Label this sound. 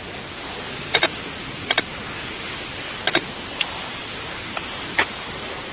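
computer clicks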